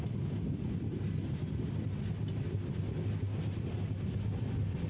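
Steady running noise of a moving passenger train, heard from an open coach door or window, with wind buffeting the microphone.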